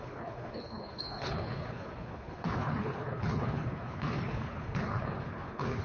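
Basketballs being dribbled on a hard gym floor, the bounces coming every second or so and echoing in the large hall. A brief high squeak sounds about half a second in.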